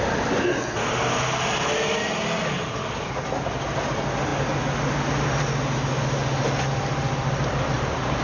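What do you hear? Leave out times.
City street traffic: cars and trucks running and passing.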